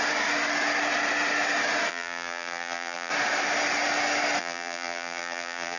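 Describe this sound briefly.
Handheld heat tool running steadily, its fan blowing hot air to dry a fresh coat of black paint on a wooden board.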